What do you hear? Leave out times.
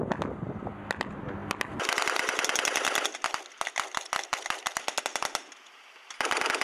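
A steady low rumble and rushing noise.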